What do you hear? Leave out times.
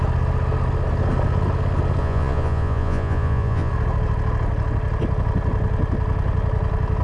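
BMW motorcycle engine idling steadily, with no revving.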